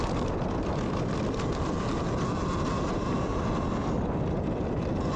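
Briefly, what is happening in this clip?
Talaria Sting electric dirt bike under way: a steady rush of wind and trail noise, with the electric motor's whine coming and going at a steady pitch.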